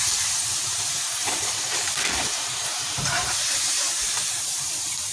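Potato finger fries sizzling in hot oil, done frying: a faint, steady high hiss, with one sharp click about two seconds in.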